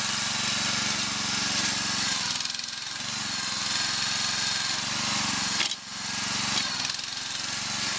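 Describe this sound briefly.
Homemade backhoe's small 6-horsepower single-cylinder gas engine running steadily, driving the hydraulic pump while the control valve is worked.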